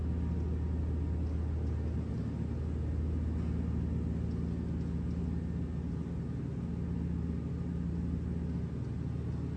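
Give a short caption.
Tractor engine running steadily while powering a trailed straw-bedding blower.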